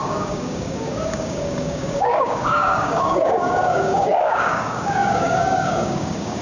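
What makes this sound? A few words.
chimpanzee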